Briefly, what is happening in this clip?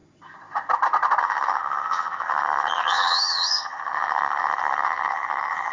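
Sound decoder in a Bachmann OO-gauge Class 20 model diesel locomotive playing its engine start-up through the small factory-fitted speaker.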